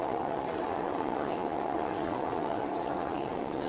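Steady running noise of an MRT metro train heard from inside the carriage as it travels through an underground tunnel.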